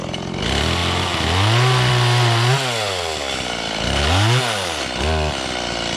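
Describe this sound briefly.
Stihl MS170 two-stroke chainsaw bucking a felled trunk into logs. The engine revs up to full throttle for each cut and falls back to idle between cuts, several times over.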